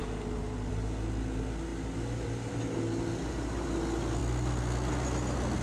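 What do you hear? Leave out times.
CAT 262C skid-steer loader's diesel engine running under load.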